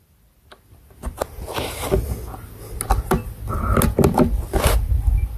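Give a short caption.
Diana 4.5 mm air rifle being handled, a run of small clicks and knocks.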